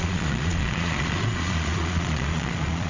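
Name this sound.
background rumble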